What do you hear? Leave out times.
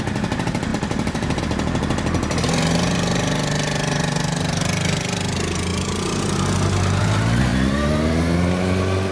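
Suzuki GSX1300R Hayabusa's inline-four engine through a WR'S titanium slip-on muffler.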